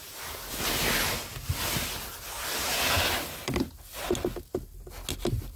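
Soft plastic rubbing and scraping as the cabin air filter housing cover behind a Kia K8's glovebox is handled and fitted back in place. From about three and a half seconds in comes a quick run of sharp plastic clicks and taps as the cover is seated.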